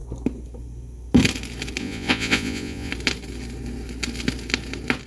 Sound effects > Objects / House appliances
COMPhono-Samsung Galaxy Smartphone Vinyl Record, Needle Down, Groove Noise Nicholas Judy TDC
A vinyl record needle down and groove noise.
down, record, needle, Phone-recording, groove, noise, vinyl